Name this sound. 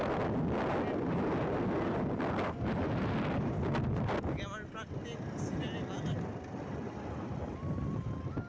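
wind noise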